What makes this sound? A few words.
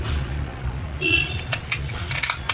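clock case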